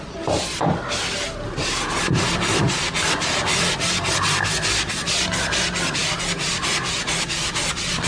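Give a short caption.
Magic eraser (melamine foam) scrubbing crayon off a painted wall in fast back-and-forth strokes, a steady dry rubbing.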